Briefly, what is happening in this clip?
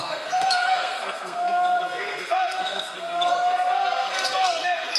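Basketball being bounced on a hardwood court during play in an echoing sports hall, under continuous shouting voices.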